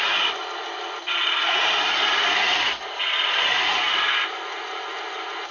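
Heng Long 1:16 RC Panther tank's electric drive motors and metal gearboxes whirring as it drives, with the tracks rattling. The sound comes in three stretches of driving and drops to a quieter level between them.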